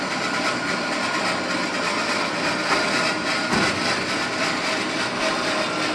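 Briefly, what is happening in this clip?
Switch-N-Go hoist's hydraulic pump running steadily under load as the hoist arm lifts a roll-off container body and draws it onto the truck chassis.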